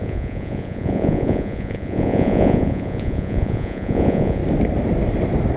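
Skateboard wheels rolling over a concrete sidewalk with a steady, loud rumble that swells and eases, mixed with wind buffeting the microphone.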